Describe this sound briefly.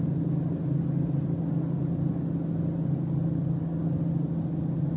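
A motor running steadily: a low, even drone that does not change.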